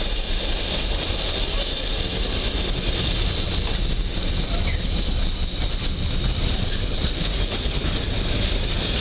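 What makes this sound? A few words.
freight train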